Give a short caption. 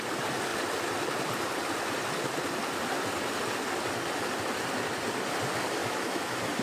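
Rocky stream rushing over small cascades: a steady wash of water.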